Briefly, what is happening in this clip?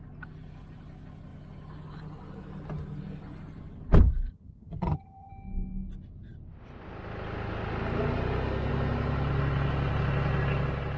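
Pickup truck engine idling with a steady low hum, heard from inside the cab.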